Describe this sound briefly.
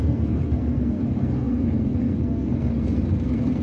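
Scania N270UD Omnicity double-decker bus heard from inside the passenger saloon while under way: its five-cylinder diesel engine and drivetrain give a steady low rumble.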